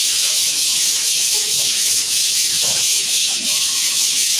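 Whiteboard duster wiped across a whiteboard in quick back-and-forth strokes, a rhythmic hissing rub.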